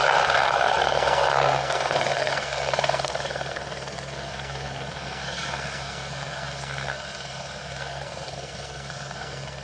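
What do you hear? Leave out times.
Airbus AS350 helicopter's rotor and single turbine engine as it comes in to land.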